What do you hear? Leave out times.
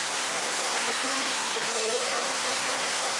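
Steady rushing of flowing water, an even hiss with no distinct events.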